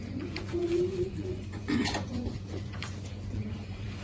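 Two short, low, pitched voice sounds, about a second in and again near two seconds in, over a steady low electrical hum and a few light clicks in a quiet room.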